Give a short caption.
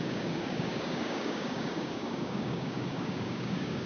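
Ocean surf breaking on a sandy beach: a steady, even rush of wave noise.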